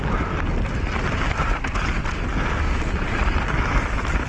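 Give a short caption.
Mountain bike descending a dirt trail on soft ground: continuous rumbling and crackling of knobby tyres rolling over the earth, with frequent small knocks and rattles from the bike over bumps.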